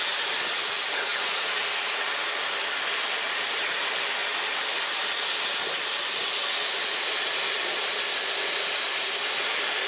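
Steady in-cabin noise of a Robinson light helicopter in cruise: engine and rotor drone with a thin, steady high whine.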